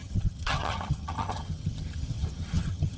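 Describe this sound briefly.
Scattered sharp crackles and clicks from a small fire of dry straw and bamboo burning under a goat carcass, over irregular low thumps and rumble.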